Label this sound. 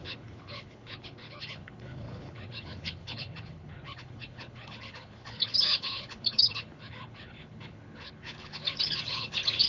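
zebra finch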